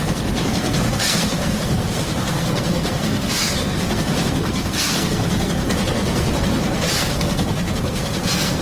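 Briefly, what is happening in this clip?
Oigawa Railway train running steadily along the line: a constant low rumble.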